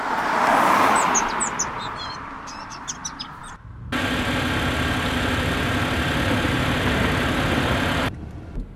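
A car passing on a road, the noise swelling to a peak about half a second in and then fading, with birds chirping above it. About three and a half seconds in comes a steady car driving sound with a low engine hum, lasting about four seconds and cutting off suddenly.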